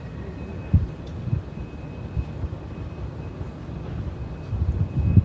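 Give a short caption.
Steady low rumble of distant engines.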